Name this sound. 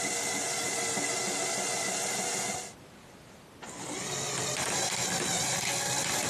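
LEGO ball machine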